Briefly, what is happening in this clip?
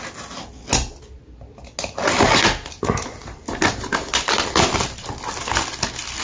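Plastic seal on a cardboard trading-card box being slit with a cutter and pulled off: irregular crinkling, tearing and rustling.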